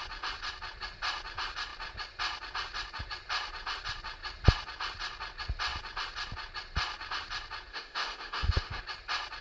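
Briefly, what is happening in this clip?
MTH HO-scale Union Pacific 9000 4-12-2 steam locomotive model running on rollers, its onboard sound system giving a steady run of rhythmic steam chuffs.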